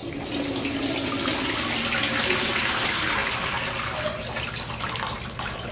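Water poured from a steel bowl through a plastic colander of soaked dried seaweed, splashing and draining steadily into a steel bowl below.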